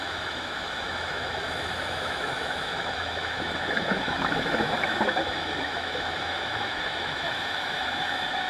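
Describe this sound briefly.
Underwater recording of a scuba diver breathing through a regulator.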